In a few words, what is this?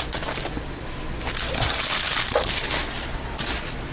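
card pack wrapper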